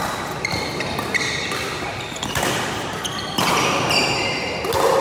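Badminton rally: about half a dozen sharp hits of rackets on the shuttlecock, with high squeaks of court shoes on the floor between them.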